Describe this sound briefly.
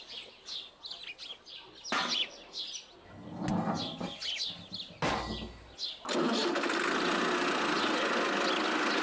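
Small clicks and clinks as tiny metal buckets and a toy cement mixer are lifted off a toy trailer.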